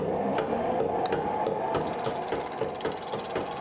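Treadle lathe spinning an oak spindle, its drive knocking evenly about three times a second. A turning tool cuts into the wood, with a scraping hiss that comes in about halfway through.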